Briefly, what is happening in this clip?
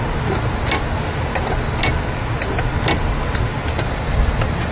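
Irregular small metal clicks and taps from pliers working on hoses and their clamps in an engine bay.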